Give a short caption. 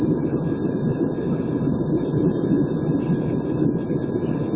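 Steady cabin roar of an Airbus A320 in flight, the jet engines and rushing air heard from a window seat over the wing, with a faint steady whine above the low roar.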